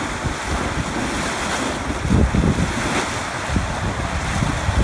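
Wind buffeting the microphone in irregular low gusts, over a steady rushing, churning noise from the steaming, boiling pool of the Mud Volcano mud pot.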